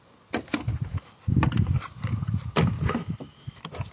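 Hard plastic battery cover clicking and rattling as it is unclipped and worked free: one sharp click about half a second in, then a run of knocks, clicks and scrapes of plastic as it is pulled off.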